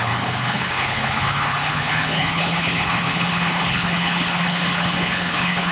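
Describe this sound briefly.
Car engine idling.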